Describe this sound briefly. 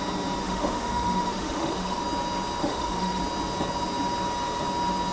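Stepper motor of a mower unit driving the cutting knife down to its zero height during calibration.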